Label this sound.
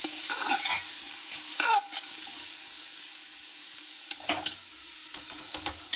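frying food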